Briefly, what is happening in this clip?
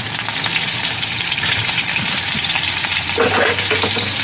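Sliced onions sizzling in hot mustard oil in a kadai, a steady frying hiss, with a few scrapes of a spatula stirring them.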